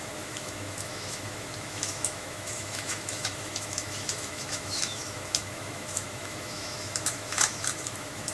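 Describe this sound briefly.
A metal spoon scraping the flesh out of a halved orange, giving irregular small wet squelches and crackling clicks as the pulp tears from the peel, with pieces dropped into a stainless steel bowl. A faint steady hum runs underneath.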